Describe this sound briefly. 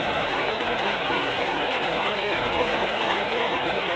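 Heavy hail falling on parked cars and pavement: a loud, steady wash of countless tiny impacts.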